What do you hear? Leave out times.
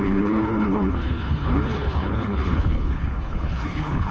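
Motocross bike engine revving hard, its pitch climbing and dropping repeatedly through the lap, with wind rushing over the helmet-mounted camera.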